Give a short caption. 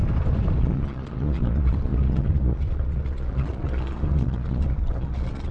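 Cyrusher XF900 electric mountain bike riding over a bumpy dirt trail: a steady low rumble from the tyres with frequent clicks and rattles from the bike, picked up by a camera mounted on the handlebars.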